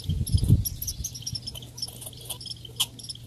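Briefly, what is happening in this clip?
Squirrels feeding.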